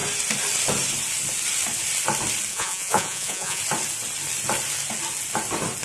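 Shallots, garlic and ginger sizzling in butter in a nonstick frying pan, with a steady hiss, while a wooden spatula stirs them, scraping and knocking against the pan about two to three times a second.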